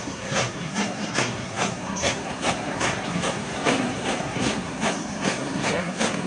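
1897 Baldwin steam locomotive working slowly, its exhaust chuffing in an even beat of about two to three hissing chuffs a second.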